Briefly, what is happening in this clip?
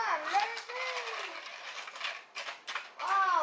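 Metal Beyblade spinning tops clicking and clattering against each other and the plastic stadium, with a launcher being handled. A child's wordless, rising-and-falling vocal sounds come in three spells over the clicks.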